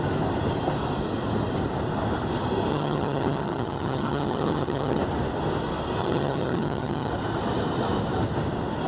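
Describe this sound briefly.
A freight train of steel ZBKH covered hopper wagons rolling past, with a steady rumble of wheels on the rails.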